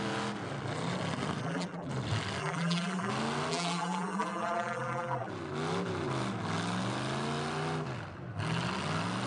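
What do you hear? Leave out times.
Demolition derby car engines revving hard, their pitch climbing and falling over and over as the cars back up and ram one another.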